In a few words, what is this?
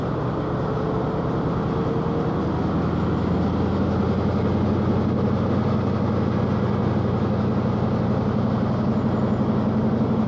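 diesel train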